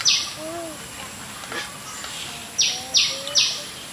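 Outdoor rural ambience with rhythmic, harsh chirping calls, about three a second, in two runs: one at the start and another from just before three seconds in. A few faint, low gliding notes sound between the runs.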